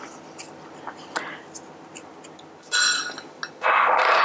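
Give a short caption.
Salt and pepper being added to a glass bowl of meat-and-pepper filling.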